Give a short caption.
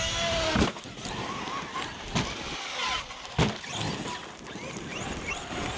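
Traxxas XRT 8S electric RC truck driven hard over gravel: its brushless motor whines up and down in pitch with the throttle over a steady rush of tyres on gravel. Several sharp thumps.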